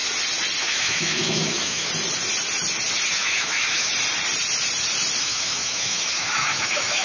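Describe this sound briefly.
Steam-cleaning gun blasting steam onto a car's bodywork in a steady, loud hiss.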